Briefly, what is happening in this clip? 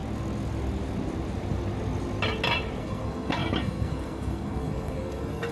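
Riding a bicycle: a steady rumble of tyres and air, with several sharp metallic clinks and rattles, about four of them spread over the ride.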